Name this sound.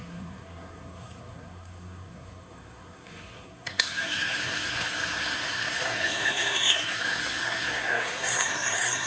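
case prep station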